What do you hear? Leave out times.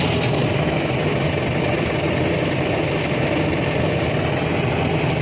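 Rotating brushes of an automatic car wash scrubbing over the car's windscreen and body, heard from inside the car.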